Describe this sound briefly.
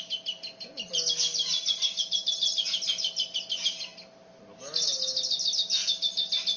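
Hornbill hatchlings calling.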